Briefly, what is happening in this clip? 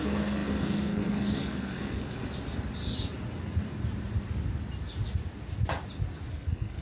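Steady high-pitched insect trilling.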